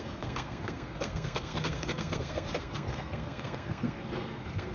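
Scissors snipping through a sheet of paper: a run of faint, irregular clicks.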